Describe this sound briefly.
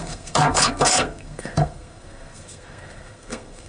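Sharp metallic clinks and knocks from a small sheet-metal wood stove being tended as its fire is lit, its door and firewood handled.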